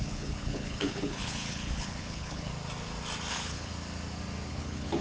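Light plastic clicks and rubbing as a BMW E46 M3 reverse light housing is pushed and twisted into its clips in the trunk lid, with sharp clicks about a second in and again near the end. A steady low hum runs underneath.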